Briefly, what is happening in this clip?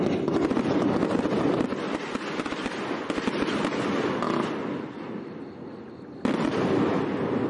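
A 50-shot compound consumer fireworks cake firing rapidly. The shots launch and break so close together that they run into one dense barrage.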